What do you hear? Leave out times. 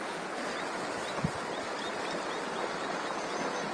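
Steady rush of the Firehole River's flowing water, with a few faint ticks.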